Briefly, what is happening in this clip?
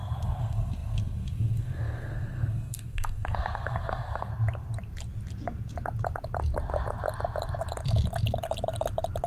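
Close-microphone ASMR mouth sounds: dense wet clicks and smacks of lips and tongue, layered over one another, over a low steady rumble.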